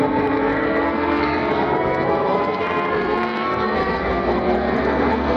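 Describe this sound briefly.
Several racing sport motorcycles' engines running hard at high revs through a set of corners, their overlapping engine notes mostly falling in pitch as they slow.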